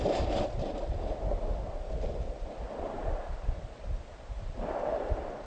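Small waves washing up onto a shingle beach in surges a few seconds apart, over a low rumble of wind on the microphone.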